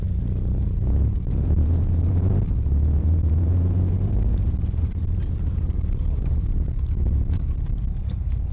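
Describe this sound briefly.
Car engine running as the car drives on snow, heard from inside the cabin as a steady low drone.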